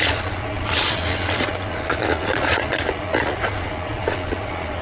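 Kraft paper and a handheld plastic corner-rounder punch being handled: a soft paper rustle and a few light clicks and ticks as the paper corner is fitted into the punch.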